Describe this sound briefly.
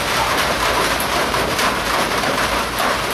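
Birds calling in the background, with scattered small clicks.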